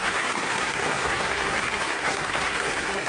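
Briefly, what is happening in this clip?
A crowd applauding, a steady even clapping.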